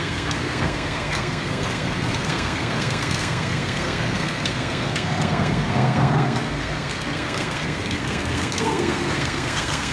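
Hailstorm pelting the building and the ground outside, heard through window glass: a dense, steady hiss with many small sharp ticks of hailstones striking.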